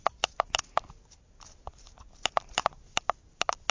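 Quick, sharp taps on a horse's hoof, about five a second, each with the same short ring, pausing for about a second and a half partway through.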